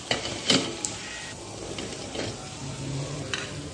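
Hot oil sizzling faintly in an appam pan, with a few sharp clicks in the first second and one more near the end.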